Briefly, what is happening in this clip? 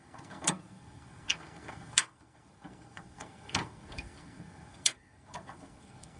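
Hi-Lift style farm jack being pumped by its handle to raise a vehicle.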